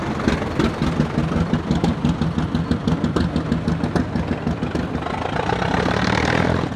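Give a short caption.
1909 Blitzen Benz's 21.5-litre four-cylinder engine running on the road with an even pulsing beat.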